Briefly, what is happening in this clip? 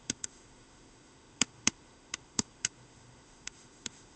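About a dozen sharp clicks from a stylus pen tapping on a tablet screen while writing by hand.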